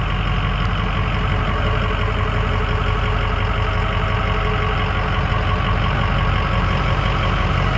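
Ford 6.0-litre Power Stroke V8 turbo diesel idling steadily, a continuous even rumble with a fine, regular diesel clatter.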